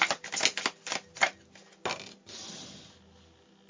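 Tarot cards being shuffled: a rapid run of crisp card clicks for about two seconds, then a short soft swish as a card is slid out and laid on the table.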